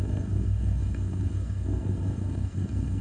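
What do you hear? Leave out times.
British shorthair kitten purring steadily, a low, even, finely pulsing purr.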